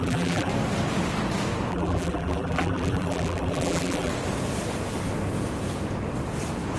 Calle 67 No. 53 - 108 Bloque 9, oficina 243, Medellín, Aranjuez, Medellín, Antioquia, Colombia - Tarde Ocupada
Una tarde que empieza tranquila en el boque 9 de la Universidad de Antioquia, pero que lentamente mientras las clases inician se puede escuchar un poco mas de la vida universitaria desarrollarse